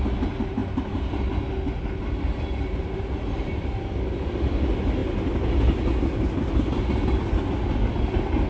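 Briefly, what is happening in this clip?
Norfolk Southern freight train of tank cars rolling past, a steady heavy rumble of steel wheels on rail with an uneven clickety-clack of wheels over the rail joints.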